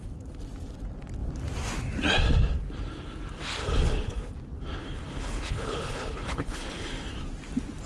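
A man breathing hard, with several loud gasping breaths and exhales a second or more apart.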